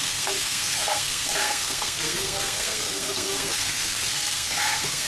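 Chopped vegetables sizzling in hot oil in a nonstick wok while a metal spatula stirs them, with a few short scrapes of the spatula against the pan.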